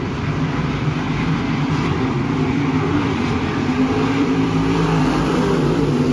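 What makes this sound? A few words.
race car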